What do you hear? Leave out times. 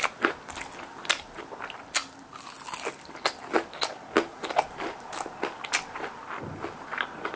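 Crunching and chewing of crispy glazed fried chicken: repeated crisp bites through the coating with irregular crackles throughout.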